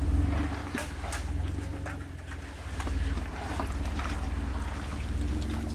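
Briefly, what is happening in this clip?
A Jeep Wrangler JK Unlimited's engine working under load as the rock crawler climbs a rock ledge. The engine rises and falls with the throttle, with scattered sharp knocks.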